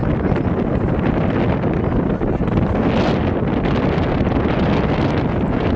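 Wind blowing across an outdoor camera microphone: a steady rumbling noise.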